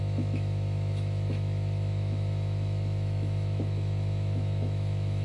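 Steady mains-type electrical hum with a buzz of many overtones, unchanging throughout. Faint short scratches of a marker pen writing letters come through it at irregular intervals.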